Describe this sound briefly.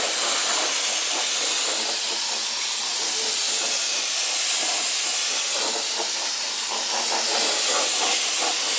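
Compressed-air gravity-feed spray gun hissing steadily as it sprays a coat of paint onto car body panels.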